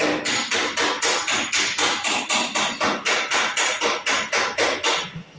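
A fast, even run of sharp knocks like hammer blows, about four a second, stopping shortly before the end.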